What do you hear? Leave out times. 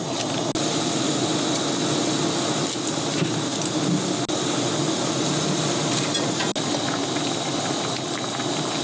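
A wooden spoon stirs a thick chili-paste seasoning in a bowl, giving soft squishy clicks.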